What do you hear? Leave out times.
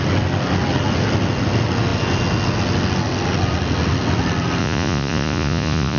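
Heavy farm tractor engines running steadily at idle.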